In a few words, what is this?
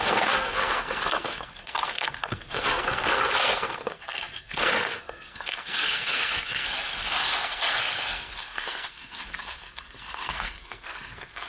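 handling noise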